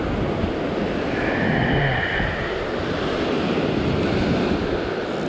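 Ocean swell breaking and washing over a rock ledge, with wind buffeting the microphone. The hiss of the wash swells a little about one and a half seconds in.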